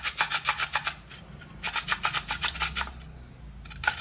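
Raw beetroot being grated on a stainless-steel box grater: quick rasping strokes, about five or six a second, in two runs with a short pause between.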